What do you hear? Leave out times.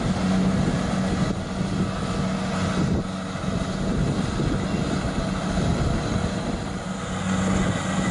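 Kubota DC-70 PLUS rice combine harvester's diesel engine running steadily under load, with the clatter and rush of its cutter and threshing drum working through the crop.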